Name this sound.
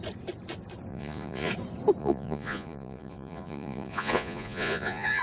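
splash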